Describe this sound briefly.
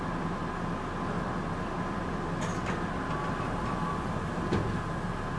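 Tokyu 8500 series train standing at a platform, its onboard equipment giving a steady hum with a few held tones.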